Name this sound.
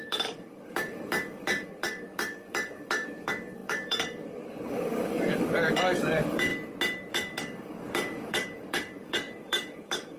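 hammer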